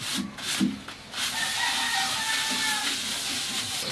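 A rooster crowing: one long, drawn-out call in the middle, with a few short low thumps just before it.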